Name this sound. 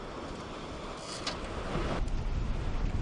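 wind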